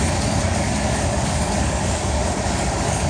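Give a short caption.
Cars of a long mixed freight train rolling past: tank cars, boxcars and gondolas, their steel wheels making a steady, loud running noise on the rails.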